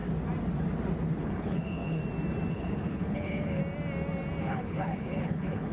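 Loud, busy street noise: a steady traffic rumble under crowd voices. A high steady tone sounds for about a second starting about one and a half seconds in, and a lower held tone with overtones follows for over a second. Wavering shouted voices come near the end.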